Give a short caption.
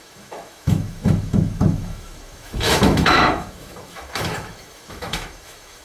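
Wooden boards being handled and fitted, giving irregular knocks and thuds.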